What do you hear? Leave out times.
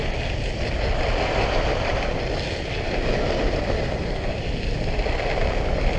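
Trikke Skki's carving blades scraping over very cold, noisy snow during a run downhill, with wind on the microphone.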